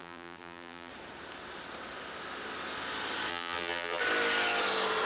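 A road vehicle approaching, its engine and tyre noise growing steadily louder from about one and a half seconds in and loudest near the end.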